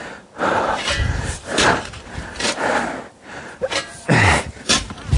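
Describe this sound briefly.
A heavy steel garden hoe, its head cut from half a plow disc, chopping into and dragging loose soil.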